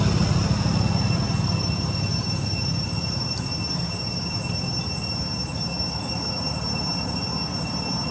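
Insects calling: a steady, unbroken high whine at two pitches, over a low background rumble.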